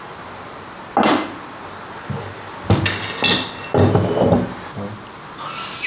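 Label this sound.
dishes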